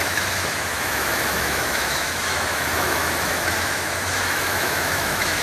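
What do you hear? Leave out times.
Concept2 rowing machine's air-resistance fan flywheel whooshing steadily under continuous hard strokes.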